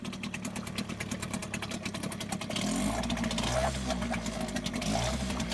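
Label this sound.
outboard motor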